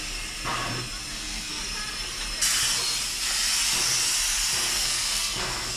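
Narrow-gauge steam locomotive letting off steam: a loud hiss starts about two and a half seconds in and lasts about three seconds, over a low rumble.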